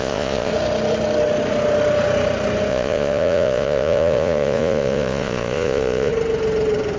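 Diesel tractor engine running steadily in a low working gear through a field, with a clear whine that slowly drops in pitch over the last few seconds.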